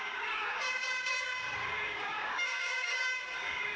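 Horns blown in a wrestling-arena crowd in long held blasts, several pitches sounding at once, with a new blast about a second in and another past the halfway mark; fans shouting underneath.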